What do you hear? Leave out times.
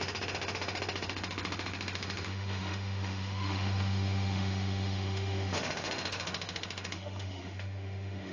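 Hydraulic breaker on a Bobcat MT85 mini track loader hammering concrete driveway slab, on and off in several long bursts, over the steady drone of the loader's diesel engine.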